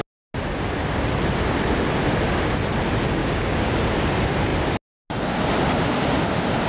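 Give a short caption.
River cascade rushing over granite rock, a loud, steady rush of water noise.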